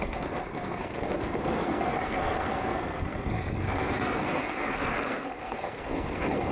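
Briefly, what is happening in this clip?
Riding down a groomed snow run: edges scraping and sliding on packed snow, with wind rushing over the microphone.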